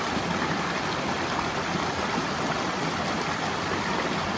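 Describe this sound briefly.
Small mountain stream running over rocks and down a low cascade, a steady rush of water.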